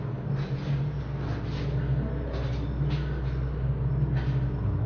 Altstadt-Nord, Köln, Deutschland - Cologne, Museum Ludwig, machines by Andreas Fischer
Inside the museum in the basement area - during an exhibition of sound machines by artist Andreas Fischer. Here a room with a big metal shelf in the center. On the shelf are placed a bigger number of small motors that start to move and rattle triggered by the visitors motion. In the backgound the sound of other machines and visitors.
soundmap nrw - social ambiences, topographic field recordings and art places